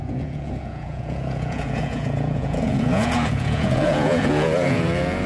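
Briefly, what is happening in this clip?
Dirt bike engines revving up and down as several off-road motorcycles ride past one after another, the pitch rising and falling repeatedly, with each bike swelling louder as it nears and fading as it goes.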